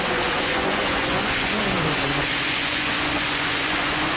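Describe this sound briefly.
Onboard sound of a Locost racing car at speed: its engine running hard under a loud rushing wind noise on the camera microphone.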